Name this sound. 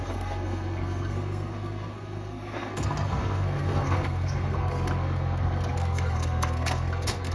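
diesel engine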